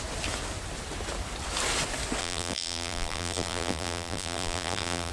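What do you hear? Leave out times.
Hammock and tarp being taken down and packed: rustling fabric and handling noises with scattered sharp clicks.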